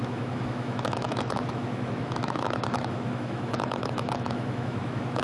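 Bristles of a paddle hairbrush brushed in short strokes close to the microphone, each stroke a rapid crackling scratch, about five strokes with brief gaps between.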